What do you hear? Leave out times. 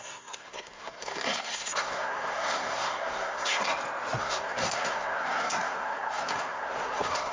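Keys jangling with clicks and rattles from a shed door and a bicycle being wheeled out.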